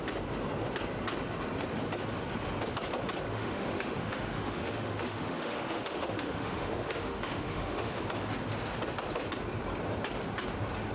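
Bangladesh Railway intercity passenger coaches rolling past at close range over an open-deck rail bridge: a loud, steady rumble of wheels on rail with scattered sharp clicks as the wheels cross rail joints.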